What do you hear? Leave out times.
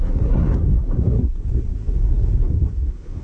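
Wind noise rushing over the microphone of a GoPro carried down a ski run.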